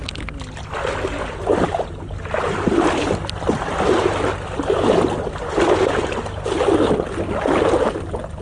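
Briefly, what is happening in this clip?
Person wading through a waist-deep muddy ditch.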